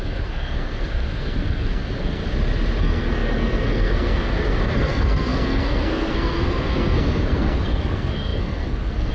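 Traffic rumble and wind on a camera moving along the road behind a road tourist train. A faint short high beep repeats about every half second near the start and again near the end, and a motor's tone rises in pitch around the middle.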